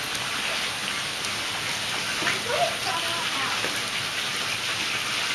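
Steady splashing hiss of water falling into a swimming pool, with a brief faint voice about halfway through.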